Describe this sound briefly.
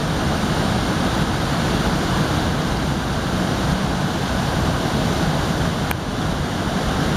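Steady rushing of a fast-flowing river, with a few brief dips in level.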